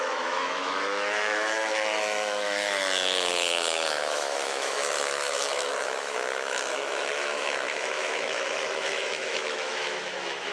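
Four speedway bikes' 500cc single-cylinder methanol engines racing together, their pitch rising and falling as the riders power down the straights and ease off into the turns.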